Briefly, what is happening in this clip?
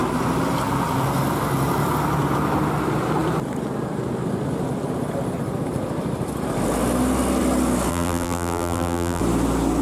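Heavy diesel trucks driving slowly past, engines running under load, with the sound changing abruptly a few times.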